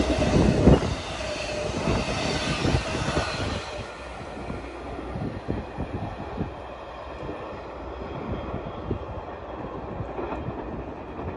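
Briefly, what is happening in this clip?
Long Island Rail Road train of C3 bi-level coaches passing close by.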